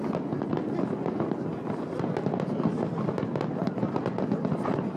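Aerial firework shells bursting in a fireworks display: a rapid, irregular series of sharp bangs, a few every second, over a continuous background rumble.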